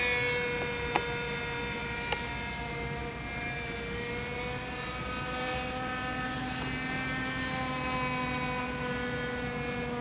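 Small engine of a radio-controlled model airplane in flight: a steady, high-pitched buzzing drone, its pitch dropping as the plane passes near the start, then holding steady with a slight waver. Two short sharp clicks come at about 1 and 2 seconds in.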